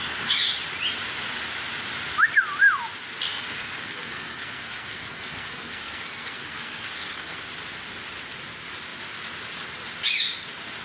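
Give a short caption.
Indian ringneck parakeet giving a few scattered short, shrill calls.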